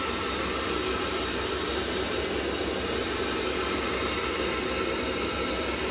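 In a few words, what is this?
background noise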